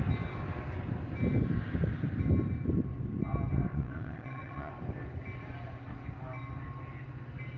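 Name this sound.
passenger train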